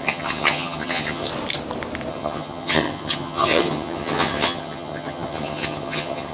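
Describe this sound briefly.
A person chewing a mouthful of crunchy cereal close to the microphone.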